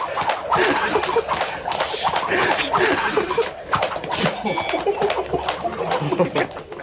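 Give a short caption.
A boxer's jump rope slapping again and again against the floor and a person, with held-in laughter, gasps and hushed voices.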